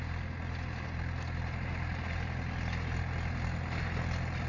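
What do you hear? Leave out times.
Mahindra 585 tractor's diesel engine running steadily under load while driving a rotavator through dry soil.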